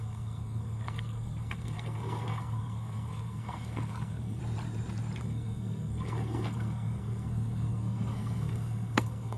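Muddy water sloshing and splashing as hands and a hoe work in a shallow ditch, over a steady low hum. Near the end come two sharp knocks as the hoe strikes into the mud bank.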